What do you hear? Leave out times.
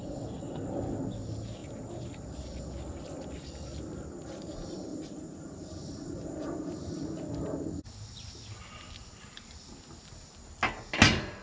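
Black iron pipe fittings being screwed together by gloved hands, a low scraping and rubbing of the doped threads, broken by sharp metal clinks.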